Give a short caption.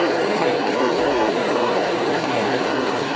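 Falcon 9 rocket's nine Merlin engines firing at liftoff, a steady, even rumbling noise of rocket exhaust as the vehicle climbs off the pad.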